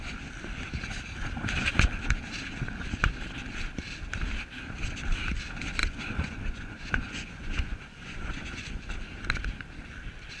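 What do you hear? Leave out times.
Wind buffeting the microphone of a body-worn camera, with irregular clicks and rubbing from the camera housing and clothing as the wearer walks.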